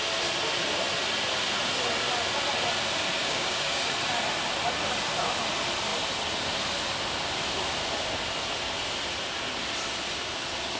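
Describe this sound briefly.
Steady outdoor street ambience: an even background hiss with faint voices in it.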